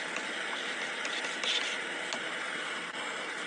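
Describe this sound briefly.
Butane blowtorch burning with a steady hiss.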